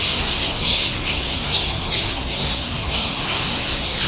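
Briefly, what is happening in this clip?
A colony of cliff swallows calling at their mud nests: a steady stream of rapid, high chirps and squeaks.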